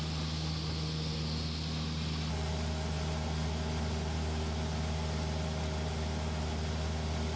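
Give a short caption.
Cessna Aerobat's four-cylinder piston engine and propeller droning, heard from inside the cabin.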